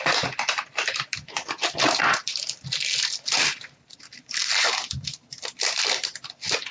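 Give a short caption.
Packs of hockey trading cards being torn open by hand: the wrappers tear and crinkle in irregular bursts, with short pauses between.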